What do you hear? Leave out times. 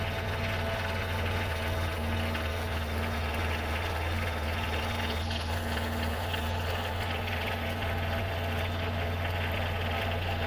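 Compact tractor's diesel engine idling steadily, a constant low hum.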